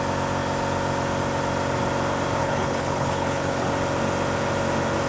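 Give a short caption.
A steady mechanical drone, like an engine or motor running without change, with faint voices in the background.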